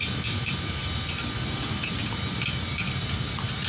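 Light, irregular metallic clicks and ticks of a small nut, lock washer and washer being handled and threaded finger-tight onto an M4 screw on a fuel sending unit bracket, over a steady low room hum.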